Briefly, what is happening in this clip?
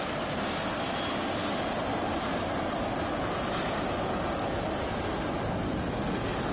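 Airbus A320's jet engines spooling up for the takeoff roll.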